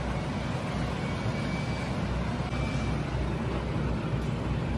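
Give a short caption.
Steady machine noise of a gas-fired conveyor bread oven, its burners and blower running.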